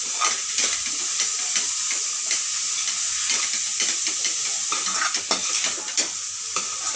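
Green-pea kachori filling sizzling in oil in a kadai while a metal spoon stirs and scrapes through it, with frequent irregular scrapes and taps over a steady sizzle.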